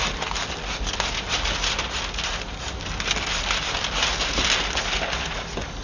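Thin plastic window-tint film crinkling and crackling as its clear release liner is peeled off and the film is handled.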